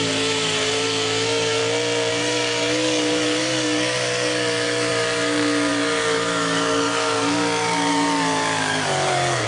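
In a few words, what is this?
truck engine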